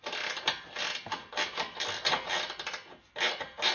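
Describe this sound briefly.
Ratcheting spanner clicking as an M8 bolt is wound into the air suspension reservoir's mounting bracket.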